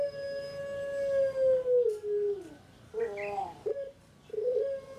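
Caged Barbary dove (puter) giving its long drawn-out coo: a steady held note of about two and a half seconds that drops in two steps at the end. It is followed a little after three seconds by a short burst of wavering coo notes, and near the end by the start of the next long coo.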